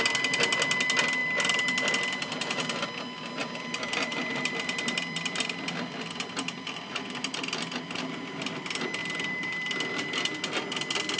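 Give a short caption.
Stepcraft 840 CNC machine driving an axis along its lead screw with its stepper motor: a steady high whine over a fast, rough rattling buzz. The owner is pretty sure a CNC machine is not supposed to sound like that.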